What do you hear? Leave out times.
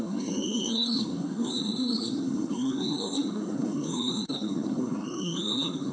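Young bald eagles' repeated food-begging calls.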